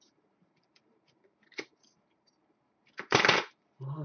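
Tarot cards being handled: scattered light clicks of card edges, a sharper snap a little under two seconds in, then a loud half-second rasp of the deck being shuffled a little over three seconds in.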